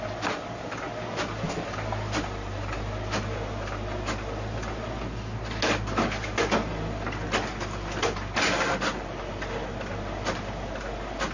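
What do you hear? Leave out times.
Inkjet printer printing: the printhead carriage runs back and forth over a steady motor hum.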